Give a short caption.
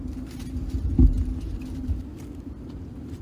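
Soft rustling and light handling noises from hands working grass stems and twigs on dry leaf litter.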